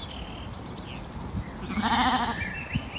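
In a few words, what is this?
sheep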